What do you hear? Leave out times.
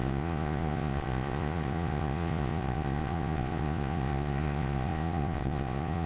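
Bass boat outboard motor throttled back.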